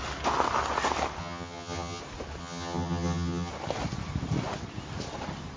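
Pram wheels and footsteps crunching over loose gravel in irregular spells, the wheels sinking into the stones rather than rolling freely.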